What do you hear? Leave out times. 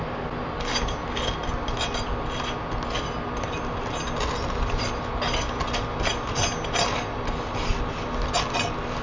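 Freshly fried, batter-coated chicken sizzling as it rests, a steady hiss.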